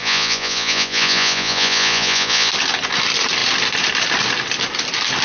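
Plastic model-kit parts on their sprues and the plastic bags they are packed in being handled: a dense run of crinkling and light clicks.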